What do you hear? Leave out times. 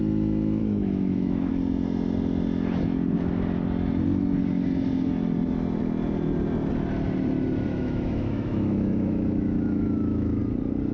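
Yamaha Grizzly ATV's single-cylinder engine running while under way.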